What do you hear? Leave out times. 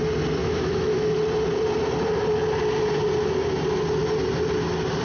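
Airbus A330neo's Rolls-Royce Trent 7000 turbofans running at taxi power as the airliner rolls past: a steady jet drone with one held mid-pitched tone over a low rumble.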